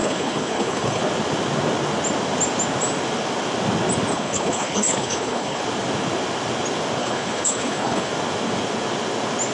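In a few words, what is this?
bird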